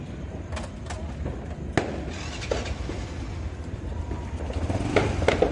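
Small underbone motorcycle engine idling with a steady low rumble, with a few sharp cracks about one, two and five seconds in.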